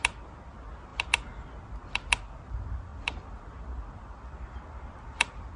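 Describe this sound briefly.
Plastic push button on a BMW G310 GS instrument cluster clicking as a gloved finger presses it repeatedly, stepping through the setup menu.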